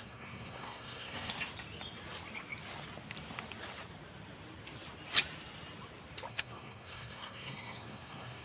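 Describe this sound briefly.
Steady, high-pitched chorus of insects in swampy forest edge, with a fine fast pulse to it. A few sharp clicks stand out above it at irregular intervals.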